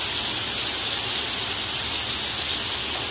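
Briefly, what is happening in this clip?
Steady rain falling on garden plants: a continuous hiss with scattered sharper drop taps.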